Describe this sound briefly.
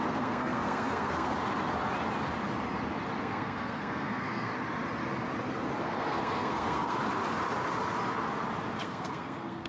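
Jet noise from a departing Boeing 747's four engines at climb power: a steady rushing noise that swells and eases a few times.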